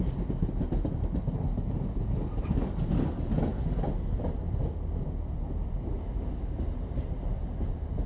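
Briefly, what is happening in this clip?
High Speed Train (InterCity 125) rolling past along the platform: a steady rumble of Mark 3 coach wheels on the rails.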